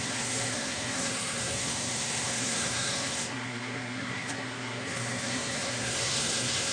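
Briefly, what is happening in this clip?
Wood lathe motor running with a steady hum while sandpaper is held against the spinning wooden spoon, making a continuous rubbing hiss that eases off and returns a few times.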